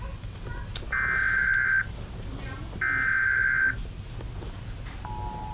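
Emergency Alert System SAME header: modem-like data bursts about a second long, the end of one and then two more with a gap of about a second between. The steady two-tone EAS attention signal starts about five seconds in.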